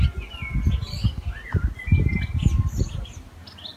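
Small birds chirping and twittering, with short high calls scattered throughout. Under them, irregular low rumbling on the microphone that is the loudest sound and fades out near the end.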